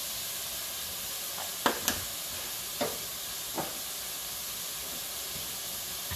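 Diced onions, carrots and garlic sizzling steadily in melted butter in a pot, with a few light knocks about one and a half to three and a half seconds in.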